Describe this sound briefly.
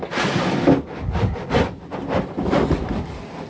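Cardboard shipping box and foam packing being handled as a desktop tower is worked out of the box upside down: irregular cardboard scraping and rustling with dull knocks.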